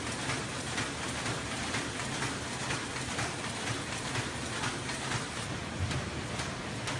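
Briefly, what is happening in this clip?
Paper bag making machine running at speed, a steady loud mechanical clatter with a regular rhythm of clicks as it cuts and turns out kraft paper bags.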